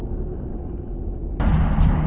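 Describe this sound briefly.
Slowed-down, deepened audio.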